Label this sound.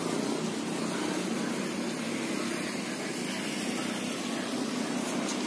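traffic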